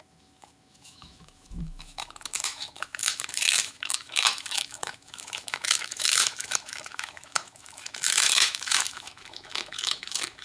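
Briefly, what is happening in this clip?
A corgi crunching and chewing a dried cod skin dog treat.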